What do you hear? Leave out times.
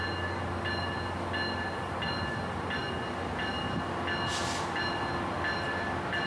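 Diesel locomotive of a Brookville BL20GHM-led test train approaching slowly, a steady engine hum that grows gradually louder.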